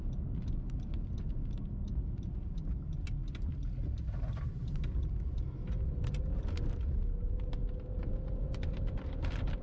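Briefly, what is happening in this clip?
Rain falling on a car.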